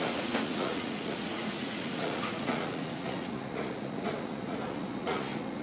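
Working kitchen noise: a steady rumbling hum of ventilation and equipment with scattered clinks and knocks of handling.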